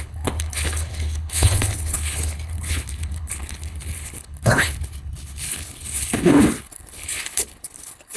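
Footsteps crunching and rustling through dry dead leaves and twigs, an irregular run of crunches with the sharpest about one and a half, four and a half and six and a half seconds in.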